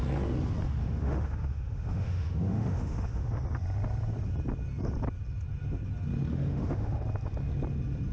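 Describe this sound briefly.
Subaru Impreza's turbocharged flat-four engine running as a low, steady drone while the car rolls slowly in queuing traffic.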